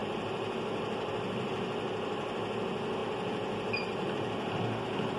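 Steady machine hum with a constant mid-pitched tone, and a brief high chirp just before four seconds in.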